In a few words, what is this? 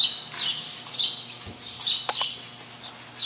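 bird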